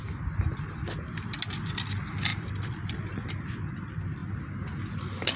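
Irregular light clicks and ticks, clustered in places, over a low steady rumble.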